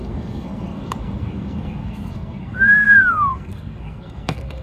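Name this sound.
whistle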